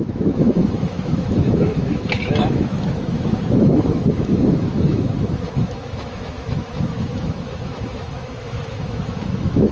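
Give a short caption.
Honeybees buzzing around an open hive, a steady, wavering hum, with a few sharp clicks from hive parts being handled.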